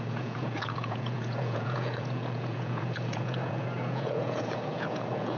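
Close-miked eating: chewing with scattered short, sharp mouth clicks and smacks, over a steady low hum that fades out near the end.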